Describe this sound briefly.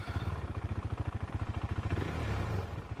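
KTM motorcycle ignition switched on.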